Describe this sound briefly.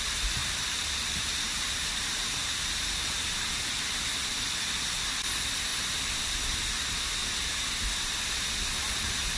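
Small waterfall splashing down a rock face: a steady, even hiss of falling water that does not change.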